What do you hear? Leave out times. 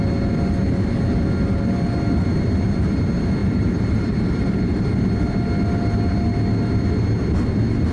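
Boeing 787-8's GEnx-1B jet engines running at high thrust on the takeoff roll, a loud, steady rumble with a faint engine whine, heard from inside the cabin.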